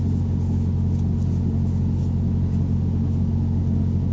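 Steady low hum of several even pitches layered together, unbroken and unchanging, like a running motor or engine.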